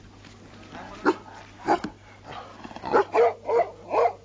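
Central Asian Shepherd Dog (Alabai) barking: a couple of single barks, then four barks in quick succession in the second half.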